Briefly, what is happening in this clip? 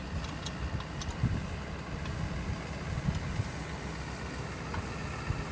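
Ford Super Duty pickup truck running at low speed as it rolls slowly across a grass pasture, a steady low engine rumble.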